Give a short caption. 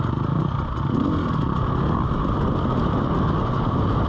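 A 2017 KTM EXC 300 two-stroke enduro motorcycle with a SmartCarb 2 carburettor, heard from on the bike while it is ridden on a dirt trail. The engine revs up and down over and over through the gears.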